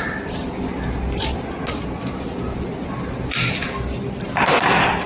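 Coconut leaf handled on a tabletop: a few faint clicks and one short rustle a little under four and a half seconds in.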